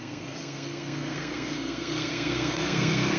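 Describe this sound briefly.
A motor vehicle's engine drawing near and passing by.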